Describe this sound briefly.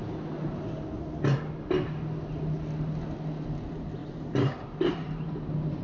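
Alpine coaster sled running along its steel twin-rail track.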